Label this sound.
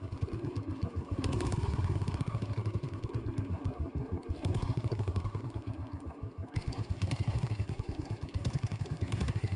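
motorcycle engine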